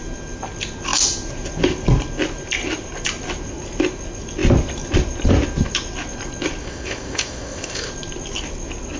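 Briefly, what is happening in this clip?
Close-up eating sounds: a person chewing and smacking while mixing and scooping egg and rice with the fingers on a plate.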